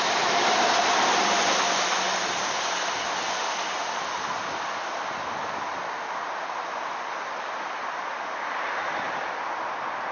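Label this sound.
electric train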